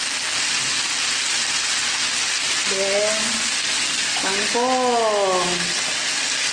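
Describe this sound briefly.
Fish with tomato, onion and ginger sizzling steadily in a nonstick wok, with a few light knocks from the utensils.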